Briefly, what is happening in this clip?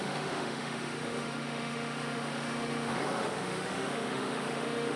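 Poulan Pro PP521ES snowblower's 136cc four-stroke single-cylinder engine running steadily under load while its single-stage auger throws snow.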